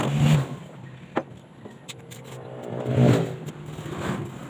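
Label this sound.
vehicle engine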